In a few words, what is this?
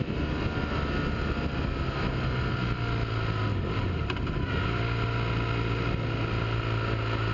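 motorcycle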